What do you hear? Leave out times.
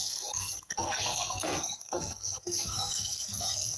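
Wooden spatula tapping and scraping in a nonstick frying pan.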